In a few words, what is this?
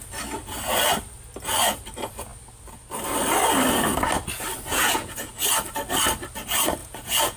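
wood scraping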